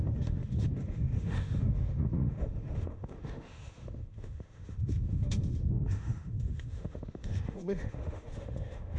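Irregular footsteps crunching over burnt brush and ash, with wind rumbling on the microphone.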